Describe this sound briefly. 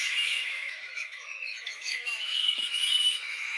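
A dense, continuous chorus of high-pitched animal calls, steady throughout with short shrill notes standing out now and then.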